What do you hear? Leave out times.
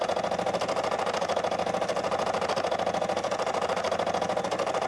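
Brother SE600 embroidery machine stitching, a steady, rapid needle clatter.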